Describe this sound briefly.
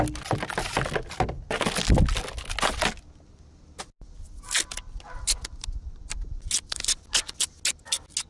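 Handling noise as canister firework shells are dropped into fiberglass launch tubes in a wooden rack: a quick run of clicks, taps and rustles.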